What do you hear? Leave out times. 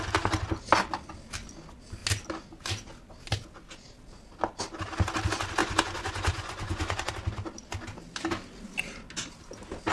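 Kitchen knife rapidly chopping garlic on a white cutting board: runs of fast taps of the blade on the board, broken by short pauses, over a steady low hum.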